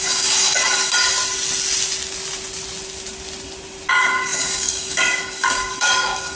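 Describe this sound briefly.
Metal serving tongs and a fork clinking and tapping against a ceramic plate as food is served, in a string of short ringing clinks and a few sharp clicks. A steady high hiss and a faint hum run underneath.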